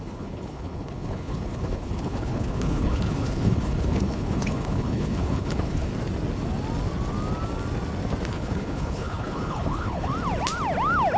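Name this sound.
siren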